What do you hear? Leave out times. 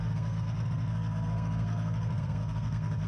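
An engine idling steadily: a low, even drone that holds pitch and level throughout.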